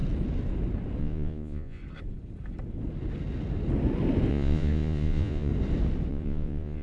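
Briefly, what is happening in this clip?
Loud wind noise as the air rushes over an action camera's microphone while a tandem paraglider launches and flies.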